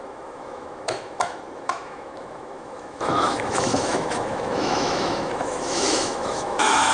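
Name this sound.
router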